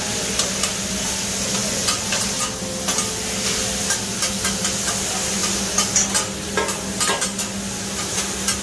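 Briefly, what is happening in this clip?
Stir-fry sizzling on a Mongolian barbecue flat-top griddle, a steady hiss.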